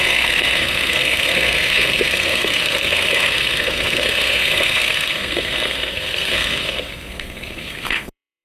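Old film projector running, a steady whir and hiss with faint scattered crackles of the film, over a film-leader countdown. It fades about seven seconds in, a sharp click comes just after eight seconds, and it cuts to silence.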